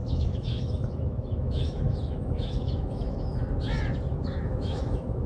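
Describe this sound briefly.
Birds chirping and calling again and again, in short high calls, over a steady low rumble.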